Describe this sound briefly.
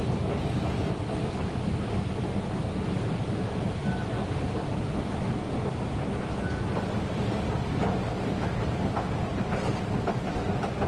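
Escalator running: a steady low rumble and rattle from its moving steps and drive, with a few light clicks.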